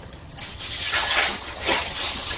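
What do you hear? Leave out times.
Foil wrapper of a hockey card pack being torn open and crinkled.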